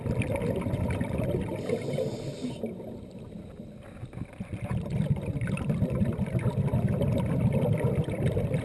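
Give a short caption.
Muffled underwater bubbling of a scuba diver's exhaled breath, heard through the camera's waterproof housing.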